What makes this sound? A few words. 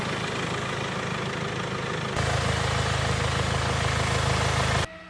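SUV engine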